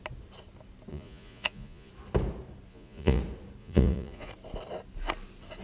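Climbing shoes and hands knocking against plastic holds and the wooden wall as a boulderer moves: a handful of dull thumps and taps, roughly a second apart.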